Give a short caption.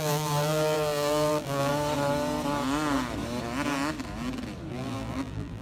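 Enduro dirt bike engines revving hard under load on steep climbs, their pitch rising and falling again and again with the throttle.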